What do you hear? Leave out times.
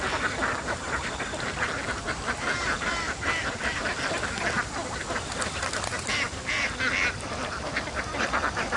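A large flock of domestic ducks quacking without pause, many birds calling over one another.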